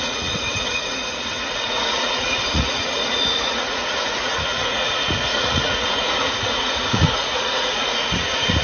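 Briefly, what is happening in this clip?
Industrial log-processing machinery running with a steady, noisy rumble and hiss. A few dull knocks come at irregular intervals.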